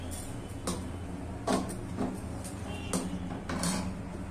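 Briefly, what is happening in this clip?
Metal pots, pans and utensils being handled in a kitchen: about ten scattered clanks and knocks.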